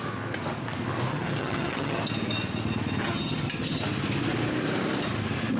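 A motorcycle engine runs with a steady drone, swelling in the middle. Over it come a few sharp metallic clinks of steel tyre irons against a dirt-bike wheel rim as a tyre is worked on a tyre-changer stand.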